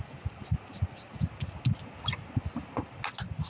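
Ink blending tool dabbed and rubbed over paper on a table: soft, irregular knocks with a few short scratchy swipes in the second half. A brief 'oh' from a woman near the start.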